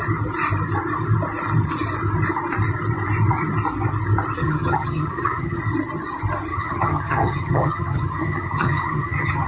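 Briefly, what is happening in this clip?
Diced potato, cauliflower, peas and onion sizzling as they sauté in ghee in a frying pan: a steady hiss with small crackles scattered through it.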